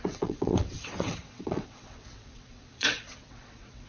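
A quiet room with faint traces of a voice, then a single sharp click about three seconds in.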